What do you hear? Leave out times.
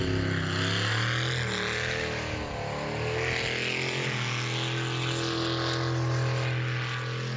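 Jet sprint boat's engine running low.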